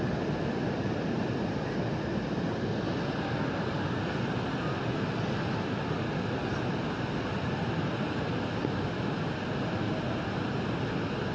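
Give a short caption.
Floodwater rushing in a flash flood: a fast, muddy torrent carrying logs and debris makes a steady, unbroken rush of water noise.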